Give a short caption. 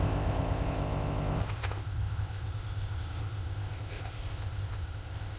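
Bobcat E42 mini excavator's diesel engine running steadily while it lifts a log.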